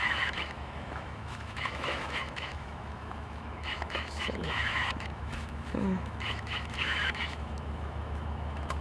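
Handling noise: cloth rubbing and scraping over the camera's microphone in short scratchy patches about every second or two, over a steady low hum, with a few short falling sounds near the middle.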